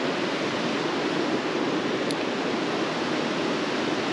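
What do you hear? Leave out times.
Mountain trout stream rushing over small cascades and riffles into a pool: a steady, even wash of moving water.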